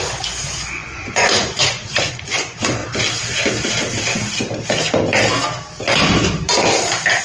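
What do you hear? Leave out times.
Steel spoon stirring a dry flour and semolina mix in a stainless steel vessel, scraping and clinking against the sides and bottom in irregular strokes.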